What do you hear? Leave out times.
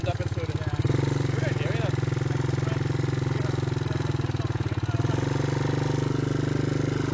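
Yamaha Moto 4 quad's single-cylinder four-stroke engine running under the rider, heard close up.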